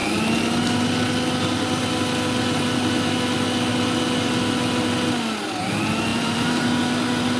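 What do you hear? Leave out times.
Electric mixer grinder with a steel jar grinding soaked basmati rice into a paste.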